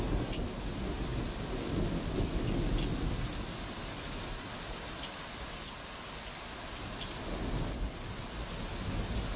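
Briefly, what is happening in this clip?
Steady rain falling with rolling thunder; low rumbles swell several times.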